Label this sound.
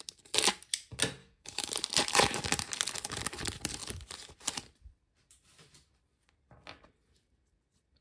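card wrapper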